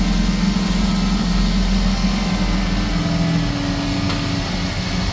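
Toyota Corolla's engine idling, a steady low hum.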